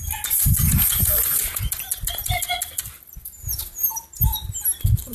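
Bernese mountain dog puppies running on stone paving: a quick run of sharp clicks from their claws about half a second in, with light thuds, then several short high squeaks later on.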